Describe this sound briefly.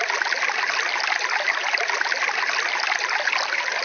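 Soft, steady sound of flowing water, like a gentle stream, with no changes or distinct events.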